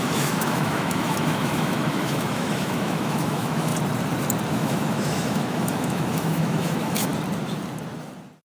Muhlenberg College outside CA, West Chew Street, Allentown, PA, USA - Bell tower at 2 pm
recording of the 2 pm bells taken from across the street right outside the center for the arts on a cold and rainy day